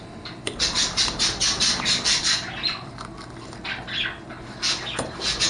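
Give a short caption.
Eating at a plate: a metal fork clicking and scraping on a ceramic plate and chewing, with scattered sharp clicks throughout.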